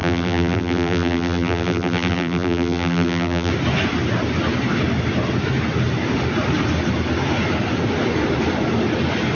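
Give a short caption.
Intermodal container freight train wagons rolling past at speed: a loud, steady rumble of steel wheels on the rails, with clicks over the rail joints and a faint high wheel squeal.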